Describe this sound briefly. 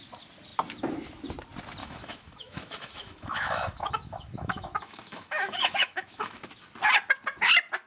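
Country rooster tethered to a post clucking and squawking as it flaps and struggles.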